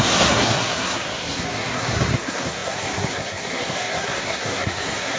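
Sea surf washing onto a sandy beach, with wind buffeting the microphone, heaviest for the first couple of seconds before it drops off.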